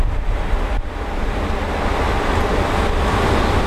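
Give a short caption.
The Ghan passenger train's carriages trundling slowly past, a steady rumble of steel wheels on the rails.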